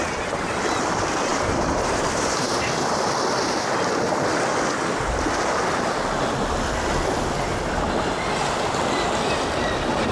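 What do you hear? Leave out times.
Sea swell washing against shoreline rocks, a steady surf noise.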